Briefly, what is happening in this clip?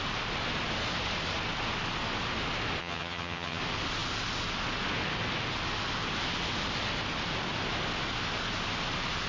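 Helicopter in flight: a steady rushing din of rotor and engine noise with a low hum underneath, unchanging in level.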